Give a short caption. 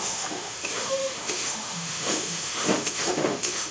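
Thick spice paste sizzling in oil in a metal kadai while a metal spatula stirs and scrapes it in irregular strokes. The masala is being fried down until the oil separates at the sides, the stage before water goes in.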